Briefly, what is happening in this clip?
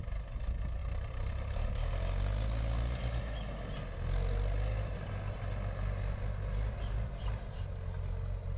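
Mahindra 575 DI tractor's four-cylinder diesel engine running steadily under load as it pulls a seed drill through tilled soil.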